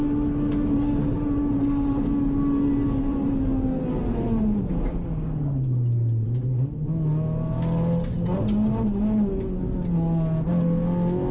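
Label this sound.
rally car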